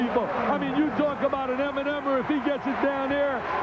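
Men's voices talking throughout, over a steady background haze of arena noise.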